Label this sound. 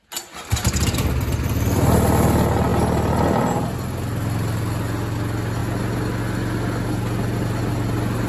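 engine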